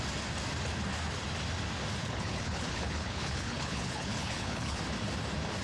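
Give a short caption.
Freight train's covered hopper cars rolling steadily past close by, wheels clicking over the rail joints with a continuous rumble.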